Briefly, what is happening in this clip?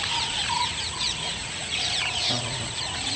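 Countryside bird chorus: many birds chirping.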